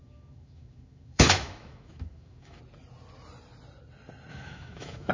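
Barra 1866 Cowboy lever-action air rifle firing: one loud, sharp shot about a second in. Softer mechanical noise and clicks follow, then a second, quieter crack near the end.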